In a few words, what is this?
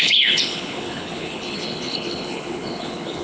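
songbird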